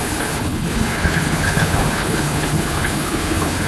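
CNC gantry drawing machine running as its head travels along the rails: a steady mechanical hum from the motors and carriage, with a higher whine that comes and goes.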